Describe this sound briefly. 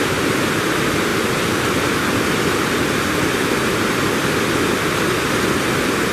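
Water spilling over a low dam spillway and churning into white water below: a loud, steady rushing.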